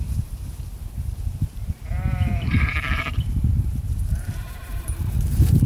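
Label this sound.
sheep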